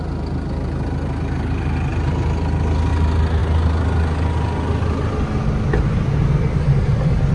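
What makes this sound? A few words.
bulldozer engine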